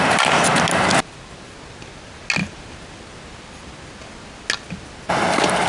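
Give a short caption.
Softball bat striking pitched softballs.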